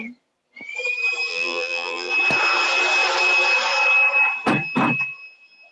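A shrill, steady whistle over a hiss. It begins with a short upward slide about half a second in and holds for roughly four seconds.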